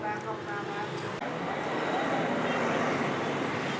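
Street traffic noise: the rush of vehicles going by, swelling louder from about a third of the way in, as a passing vehicle comes close, and easing a little near the end. Faint voices are heard in the first second.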